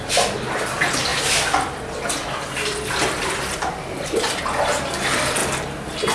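Water splashing and sloshing in a plastic basin as food is washed by hand, with irregular small splashes.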